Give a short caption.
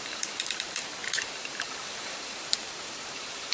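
Small parts of a diecast toy car being handled and fitted by hand.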